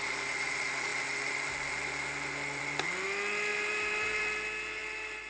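Anex electric blender's dry-grinder attachment running, its motor whining steadily as it grinds granulated sugar into powdered sugar. About three seconds in there is a click and the whine rises in pitch, then holds steady.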